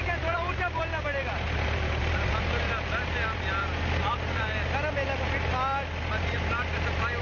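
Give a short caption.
Farm tractor engine running steadily under load while it levels a field, heard from the seat as a constant low drone.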